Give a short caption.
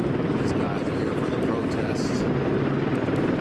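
Helicopter flying overhead.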